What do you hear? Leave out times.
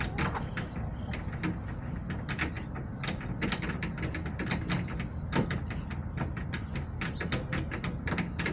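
Hens pecking at a hard surface.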